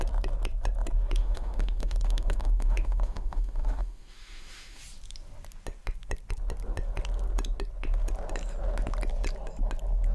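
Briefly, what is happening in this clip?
Fingertips and nails scratching and rubbing the foam windscreen of a microphone, a dense crackle of clicks over a heavy low rumble from the handling.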